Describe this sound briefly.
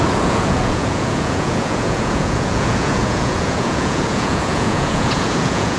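Sea surf breaking and washing in over the shallows, a steady rushing wash, with wind rushing over the microphone.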